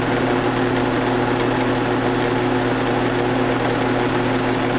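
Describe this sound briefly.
Round-column mill-drill running steadily, its motor and spindle giving a constant hum with an even pitch.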